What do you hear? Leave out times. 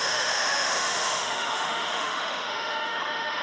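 A 1960s Marelli three-phase 400 V induction motor running free with nothing on its shaft: a steady whir with a constant whine.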